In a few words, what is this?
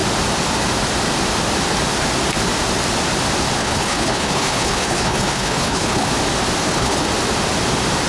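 hiss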